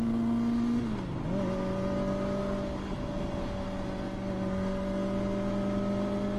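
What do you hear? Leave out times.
Kawasaki Ninja ZX-4RR's inline-four engine running steadily under way.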